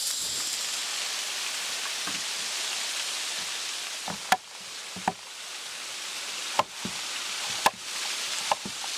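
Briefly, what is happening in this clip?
Knife chopping on a cutting board.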